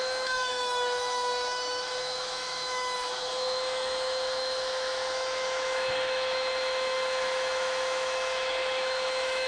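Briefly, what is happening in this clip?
Table-mounted trim router with a quarter-inch core box bit, running at a steady high whine while routing a half-round groove in wood.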